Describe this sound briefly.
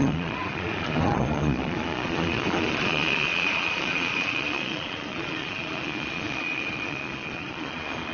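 Tracked hydraulic excavator working: the engine runs steadily under a constant high whine.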